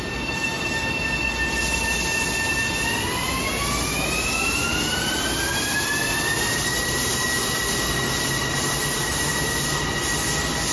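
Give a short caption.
Long Island Rail Road M7 electric multiple unit departing: the electric traction whine of several tones steps up in pitch as the train gathers speed.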